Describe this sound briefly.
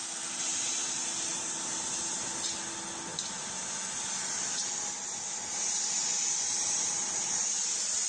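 CO2 laser cutting machine running as it cuts wood: a steady hiss of air at the cutting head, with a faint motor hum underneath.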